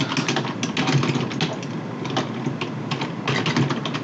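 Computer keyboard typing: quick runs of key clicks, sparser for about a second and a half in the middle, then a fast run again near the end.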